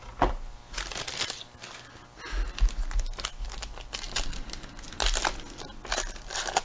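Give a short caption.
Foil wrapper of a 2021 Panini Mosaic baseball card pack crinkling and tearing as it is handled and ripped open, in a string of short rustles.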